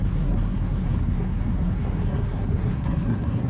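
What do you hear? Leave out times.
A car heard from inside its cabin while cruising at a steady speed on a smooth road: a steady low hum of engine and tyre noise.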